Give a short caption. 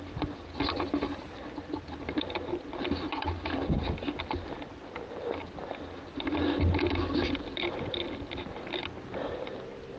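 Footsteps through dry forest undergrowth.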